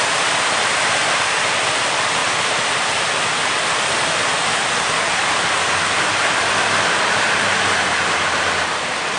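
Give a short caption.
Steady rush of breaking ocean surf, an even hiss of waves without let-up.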